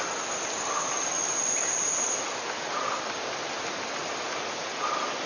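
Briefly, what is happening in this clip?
Steady high-pitched chorus of insects, over a faint hiss.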